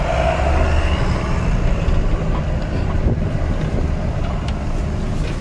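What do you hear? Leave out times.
Off-road 4x4's engine running with a steady low drone.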